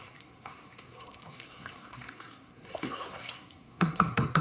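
Soup being stirred with a spoon in a stainless steel pot: faint liquid swishing and small scrapes. Near the end comes a quick run of about six loud knocks.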